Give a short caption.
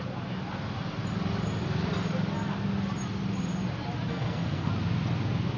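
Street ambience: a continuous rumble of passing road traffic with indistinct voices chattering in the background.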